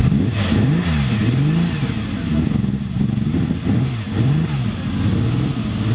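Engine of a classic Ferrari coupé, heard at its twin tailpipes, being blipped on the throttle while standing still. Its pitch rises and falls several times in quick revs, with short drops back toward idle in between.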